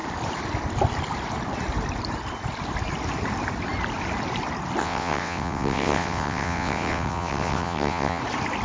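Small waves lapping on a pebbly lakeshore, a steady watery wash with a low rumble underneath and a few faint ticks.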